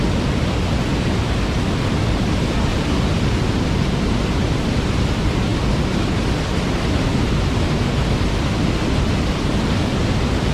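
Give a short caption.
Waterfall pouring steadily: an even, unbroken rush of water, heaviest in the low end.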